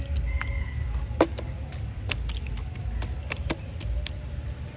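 Hands squishing chicken pieces through a thick green chilli marinade on a metal plate, a scatter of short soft clicks over a low steady rumble.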